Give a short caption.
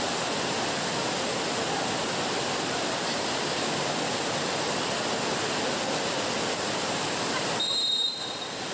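A large crowd of spectators shouting and cheering in a continuous loud din.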